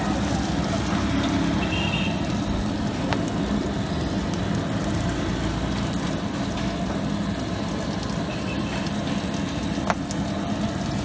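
Large flat griddle with patties frying, giving a steady sizzle and the rush of the burner under the griddle, with two sharp metal clicks of a spatula against the steel, the louder one near the end.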